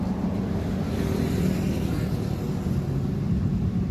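Diesel truck engine idling steadily with a low hum.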